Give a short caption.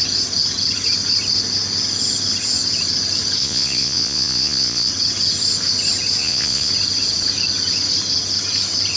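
Chorus of insects chirring in fast, steady pulses, with a low steady hum underneath.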